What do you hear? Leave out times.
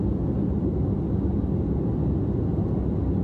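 Steady low rumble of an airliner's cabin noise in cruise flight, engines and airflow past the fuselage heard from inside the cabin at a window seat, unchanging throughout.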